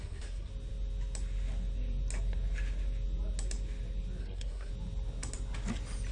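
Computer mouse and keyboard clicks: single sharp clicks, roughly one a second, as menu commands are chosen, over a steady low electrical hum.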